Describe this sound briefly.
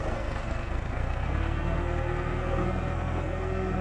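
Caterpillar 428 backhoe loader's turbo diesel engine running, its revs rising and falling as the front loader bucket scoops and lifts dirt.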